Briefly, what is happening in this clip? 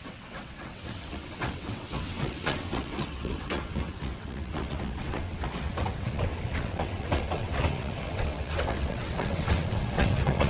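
Soviet L-class (Л) steam locomotive pulling a passenger train out of the station, the running gear and carriages clattering and growing louder as the train draws near and passes.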